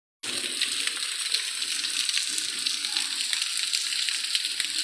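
Rain falling steadily: an even hiss crackling with countless small drop impacts, starting just after a brief gap of silence.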